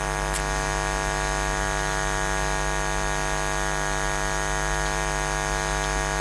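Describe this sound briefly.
Steady electrical hum, a stack of unchanging tones with a low mains buzz underneath, picked up by the recording setup.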